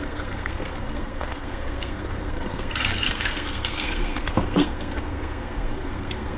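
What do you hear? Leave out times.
A person drinking iced soda from a large glass, with gulping and liquid sounds.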